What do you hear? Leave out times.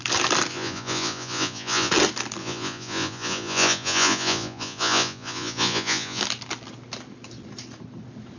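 Crinkly plastic wrapper of a trading card pack being torn open and crumpled while the cards are pulled out.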